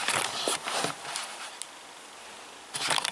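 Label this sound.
plastic packaging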